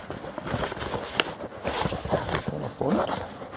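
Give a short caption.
Sheet of copy paper rustling and crackling as it is folded and creased by hand against a tabletop, with irregular sharp crinkles and taps.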